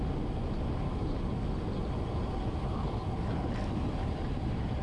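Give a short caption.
Steady wind rush over the microphone mixed with the tyre noise of a road bike rolling fast downhill on tarmac.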